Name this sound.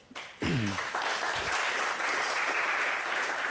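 applause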